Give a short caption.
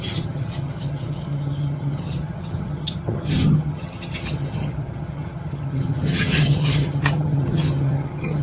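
A baby grabbing and climbing into a fabric pop-up play tent.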